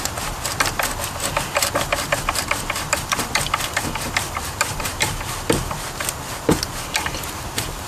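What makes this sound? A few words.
socket and bolts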